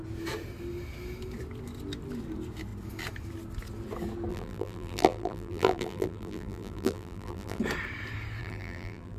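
Handling noise from a wiring harness in plastic split loom being worked through a truck's engine bay: scattered sharp clicks and knocks, loudest about four and a half and five and a half seconds in, over a faint steady hum.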